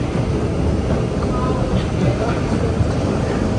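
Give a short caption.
Steady low rumble of a moving vehicle heard from inside, with faint voices in the background.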